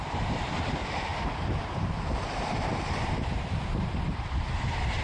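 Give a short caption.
Small waves breaking and washing over the rocks of a jetty, with wind buffeting the microphone.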